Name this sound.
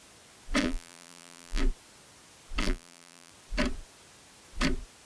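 clock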